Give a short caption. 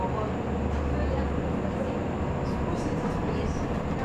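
Cabin noise of a KAMAZ-6282 electric bus on the move: steady road and tyre rumble, with a faint steady whine from the electric drive and a few light rattles.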